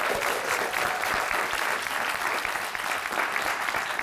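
A group of people applauding, with many hand claps close together and individual claps standing out.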